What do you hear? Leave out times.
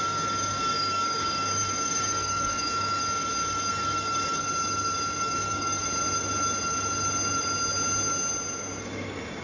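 Metal lathe cutting a spinning metal sleeve, the tool bit squealing in one steady high-pitched tone over the machine's running noise.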